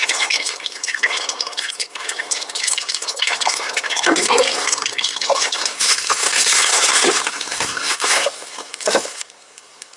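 Warm engine oil draining out of a 1981 GMC C7000's oil pan, dripping and splattering over the sway bar into a catch bucket. It stops about eight and a half seconds in.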